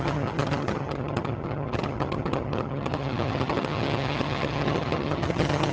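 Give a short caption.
Pyrotechnic display of on-building and aerial fireworks.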